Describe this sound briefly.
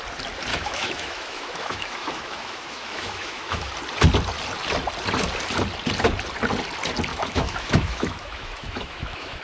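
Kayak paddling on a river: paddle strokes splash and drip in the water, with irregular low knocks and thumps and wind buffeting the microphone.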